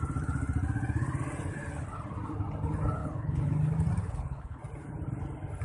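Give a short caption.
A motorcycle passing on the street.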